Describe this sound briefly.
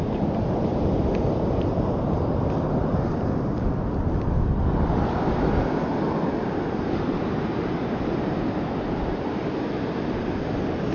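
Ocean surf washing in and breaking along the beach, with wind buffeting the microphone.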